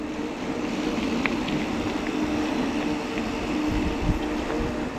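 Mountain bike rolling along at speed: steady tyre and wind noise with a constant low hum.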